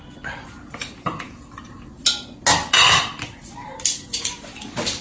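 Ceramic plates and a bowl clinking and knocking together as they are set down and stacked on a table, with chopsticks tapping the dishes: a string of short, sharp clinks, the loudest about three seconds in.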